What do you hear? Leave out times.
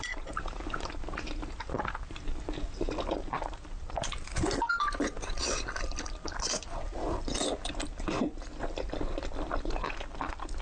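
Close-miked eating sounds: wet chewing of braised pork and glass noodles.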